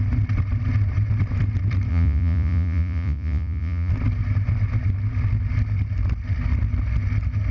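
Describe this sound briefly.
Drift trike rolling fast down a paved road: a steady low rumble from its hard plastic-sleeved rear wheels on the asphalt, mixed with wind buffeting the trike-mounted microphone.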